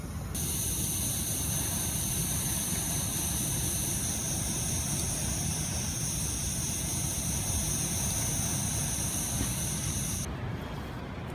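Pressurised burner of an MSR multi-fuel stove running under a billy can that is not yet boiling, a steady hiss that starts about half a second in and stops shortly before the end. Low wind rumble on the microphone lies beneath it.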